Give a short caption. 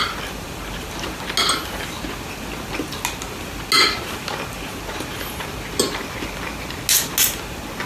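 Metal spoon and fork clinking and scraping against a ceramic dinner plate while eating.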